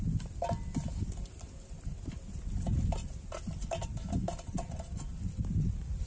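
A small freshly caught fish flapping in a stainless steel bucket, its body knocking against the metal in sharp, ringing taps: one loud knock about half a second in, then a quick flurry of taps around four seconds in.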